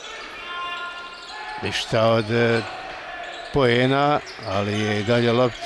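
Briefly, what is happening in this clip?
A basketball dribbled on a hardwood court during live play.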